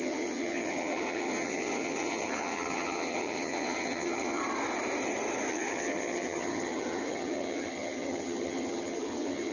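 Rushing white water of a waterfall and its rapids: a steady, even noise with no breaks.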